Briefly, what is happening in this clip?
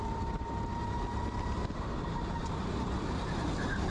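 Sodikart go-kart engine running hard on track.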